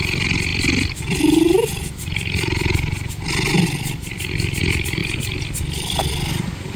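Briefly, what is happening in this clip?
Bengal cat purring softly while being stroked.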